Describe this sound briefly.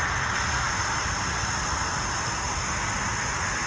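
Steady rural outdoor ambience: insects chirping in a high steady band, with a low rumble and a car's tyre noise easing as it drives away.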